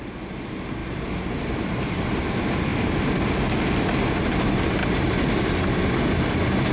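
Low, rough rumble of wind buffeting the microphone, fading in over the first couple of seconds and then holding steady.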